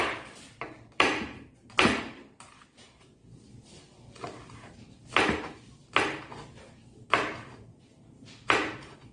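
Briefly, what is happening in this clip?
Kitchen knife chopping green chili peppers on a cutting board.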